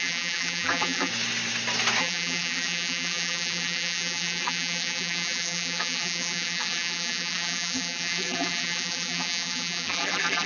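A pasta stir-fry sizzling steadily in a pan on high heat, with occasional light clicks of the stirring utensil. Near the end comes a loud burst of rapid clattering.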